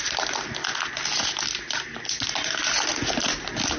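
Thin clear plastic bag crinkling in quick, irregular crackles as hands pull it open to get a cable out, louder near the end.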